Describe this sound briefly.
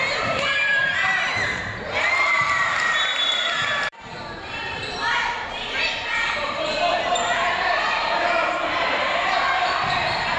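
A basketball bouncing on a gym floor, with young players and spectators calling out and shouting in a large echoing hall.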